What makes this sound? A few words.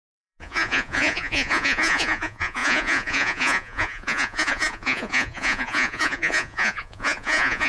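chicken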